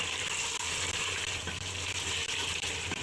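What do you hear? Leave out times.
Beef pieces and ground spice masala sizzling in oil in an aluminium pressure cooker while a wooden spoon stirs and scrapes them round the pot.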